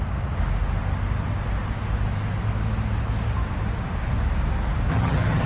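Steady low outdoor background rumble with no distinct events.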